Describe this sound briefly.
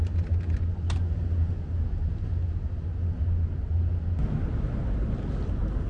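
Outdoor city street ambience.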